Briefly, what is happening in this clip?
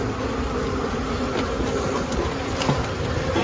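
Steady hum of a honeybee colony buzzing over an open hive and nucleus box as the frames are worked.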